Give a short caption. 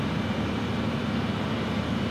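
Steady, unchanging mechanical background noise with a low hum, with no distinct events.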